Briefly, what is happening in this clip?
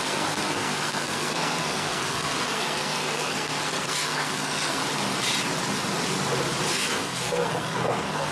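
Oncom filling with chilies and spring onions frying in a pan, a steady sizzling hiss.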